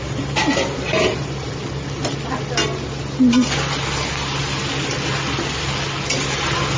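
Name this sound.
frying food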